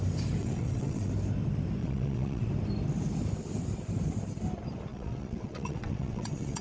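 Metal gearbox parts clicking: a quick run of about eight light metallic clicks with short rings, as a synchro sleeve is worked onto its splined gear shaft. A steady low rumble lies underneath.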